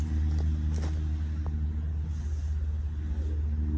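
A steady low engine hum running at an even pitch, with a few faint knocks about a second in.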